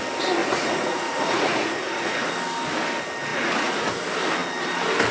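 Cordless stick vacuum cleaner running steadily with a high motor whine as its floor head is pushed back and forth over a wooden floor. The sound swells and dips about once a second with the strokes.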